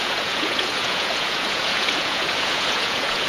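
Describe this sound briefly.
River current rushing and rippling steadily around the boulders and the pontoon boat's hulls.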